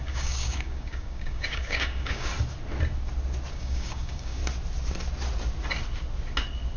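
Short, irregular rustling and scraping of acrylic yarn and crocheted pieces being handled as a petal is sewn to a metal ring with a darning needle, over a steady low hum.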